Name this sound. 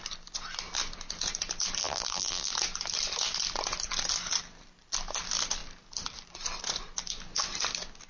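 plastic wrap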